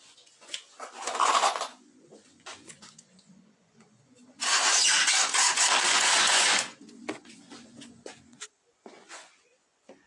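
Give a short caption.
Cordless drill drilling and screwing through white melamine board into solid pine. It runs in clusters of short trigger bursts.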